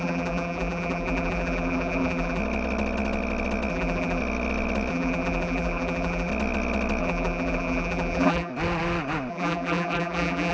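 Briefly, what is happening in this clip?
Small two-stroke gas engine of a 1/5-scale RC car running hard at a steady high speed.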